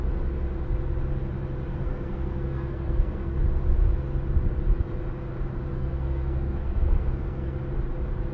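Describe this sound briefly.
Open car ferry underway: its engines drone steadily.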